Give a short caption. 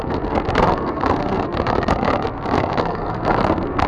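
Wind buffeting the microphone and road noise from a camera riding along a road.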